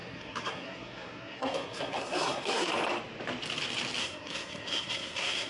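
Metal utensils clattering and rattling in a kitchen drawer as a hand rummages through it, in short bursts about one and a half and two and a half seconds in, with a last click near the end.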